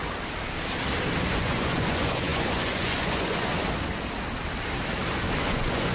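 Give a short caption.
Ocean surf washing on a beach, with wind on the microphone.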